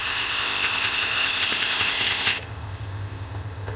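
Tauren RDA on a mechanical mod fired into 0.15-ohm Alien coils during a long draw: a steady hiss of air through the airflow with scattered crackles of e-liquid sizzling on the hot coils, stopping after about two and a half seconds.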